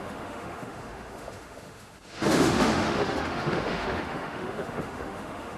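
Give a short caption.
Thunder during a night thunderstorm.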